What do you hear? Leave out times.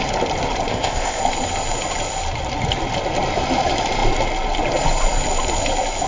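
Underwater ambience picked up by an action camera in its housing during a freedive: a steady rush of water noise.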